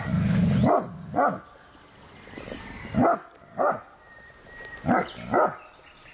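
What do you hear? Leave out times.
An 11-month-old Great Dane barking in pairs.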